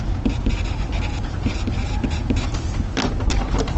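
Wooden pencil scratching on paper on a clipboard in short strokes as words are written, then a sharp tap about three seconds in, followed by a smaller one, as the pencil is set down on the desk.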